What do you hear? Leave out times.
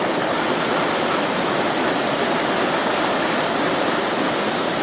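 Steady rushing of river water at a waterfall, an even hiss that doesn't change.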